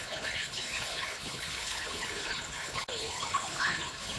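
Chickens clucking faintly, in short scattered calls.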